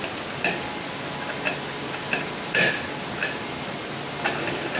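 Screwdriver tightening the side terminal screws of a USB duplex outlet: a few faint, irregular small clicks, the loudest just under three seconds in.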